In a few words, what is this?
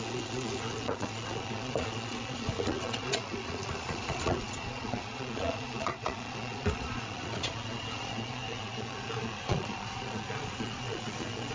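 glassware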